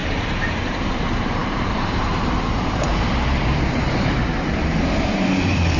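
Steady street traffic noise, with a vehicle's low engine rumble swelling near the end.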